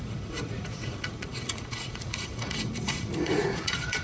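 Small metal ticks and rubbing as a bolt is fitted by hand and turned with a hex key in the top of an e-bike frame, with one sharper click about four seconds in. A faint steady high tone begins just before that click.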